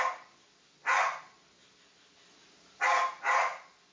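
Dog barking four times: one bark at the start, one about a second later, then two in quick succession near the end.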